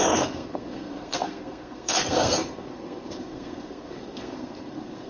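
Noodles slurped off chopsticks: two short, wet slurps, one at the start and another about two seconds later.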